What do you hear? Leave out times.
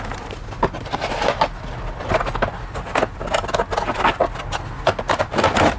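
Light, irregular clinks and knocks of thin sheet-metal heat shields being handled and fitted up against the underside of a BMW E60.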